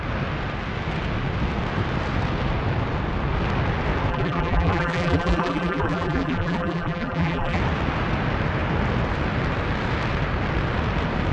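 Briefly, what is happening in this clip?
RS-25 liquid-hydrogen/liquid-oxygen rocket engine in a static test firing.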